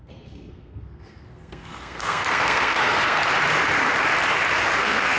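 Congregation applauding, starting suddenly about one and a half seconds in and continuing steadily.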